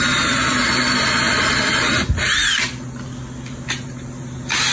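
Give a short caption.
Power drill running while it bores a hole through the bottom of a thin clear plastic cup.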